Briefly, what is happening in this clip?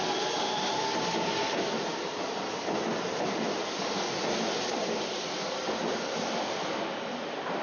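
Keihan 13000 series electric train pulling out and accelerating along the platform, its traction motors whining and rising slowly in pitch over the clatter of wheels on rail joints.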